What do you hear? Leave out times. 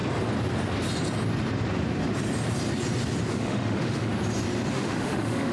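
Double-stack intermodal freight train's well cars rolling past, a steady loud rumble of steel wheels on rail with scattered clicks over the rail joints. A thin, high wheel squeal comes in briefly a few times.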